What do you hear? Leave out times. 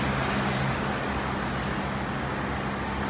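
Road traffic on a multi-lane city street: cars passing, with a steady low engine hum underneath.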